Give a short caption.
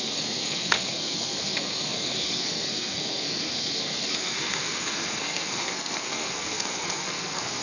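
Pork sizzling in two frying pans on a Primus 2069 gas camp stove: a steady hiss, with a few sharp pops of spitting fat.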